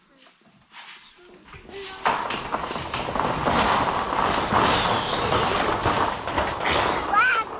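A plastic basin with a child sitting in it is dragged across corrugated metal roofing sheets, scraping and rumbling loudly over the ridges from about two seconds in. A child's voice rises briefly near the end.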